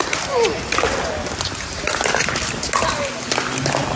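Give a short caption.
Pickleball rally sounds: sharp, scattered pops of paddles striking a plastic pickleball, the loudest events, with shoe scuffs on the hard court. Indistinct voices from players on this and nearby courts carry on underneath throughout.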